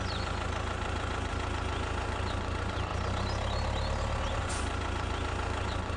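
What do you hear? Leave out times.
Tractor diesel engine running steadily.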